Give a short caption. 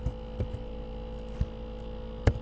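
Steady electrical mains hum, with a few scattered clicks of computer keys.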